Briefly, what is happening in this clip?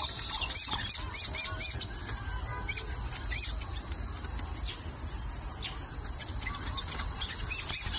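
Weaver birds chattering and buzzing at their colony: a dense, steady high chatter.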